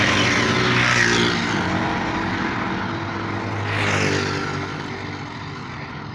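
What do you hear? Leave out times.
Road traffic passing close by.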